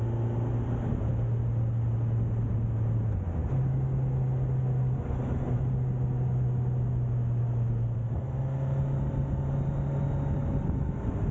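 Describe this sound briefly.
Suzuki GSX1250FA motorcycle's inline-four engine running steadily while cruising, under wind and road noise.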